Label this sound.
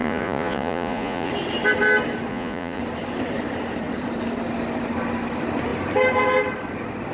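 traffic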